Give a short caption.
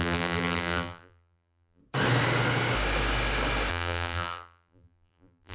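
Knocks and clicks as butter cubes drop into a plastic blender jar and the lid is fitted.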